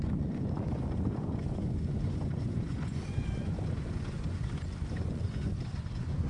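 Wind buffeting the microphone and the rough scrape of gliding over packed snow, a loud continuous rumble that dies down near the end.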